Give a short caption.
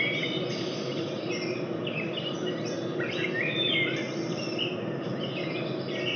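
Recording of a dawn chorus played back in a room: many birds singing and calling at once, a dense overlapping tangle of chirps and trills, over a steady low hum.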